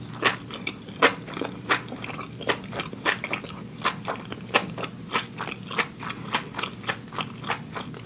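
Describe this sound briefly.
A person chewing a mouthful of food.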